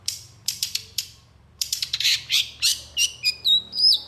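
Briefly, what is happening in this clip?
Long-tailed shrike, moulting, singing vigorously: rapid runs of harsh chattering notes broken by short pauses.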